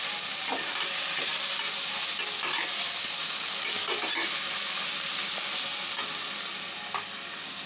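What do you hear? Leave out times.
Onions, green chillies and tomatoes sizzling as they fry in oil in an open aluminium pressure cooker. A steel spatula stirs and scrapes against the pot in irregular clicks.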